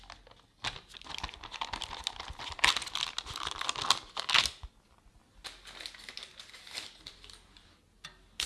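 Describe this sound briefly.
Parchment paper crinkling and rustling in irregular bursts as hands handle and lift sheets of rolled tart dough cut with a fluted tart ring.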